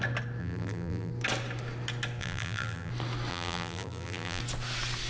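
Ratchet head of a long torque wrench clicking in short runs as the main bearing cap bolts of a Detroit Diesel Series 60 block are tightened, over a steady low hum.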